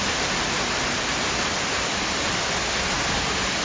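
Steady rain falling: an even, unbroken hiss, with no bird calls or other sounds standing out.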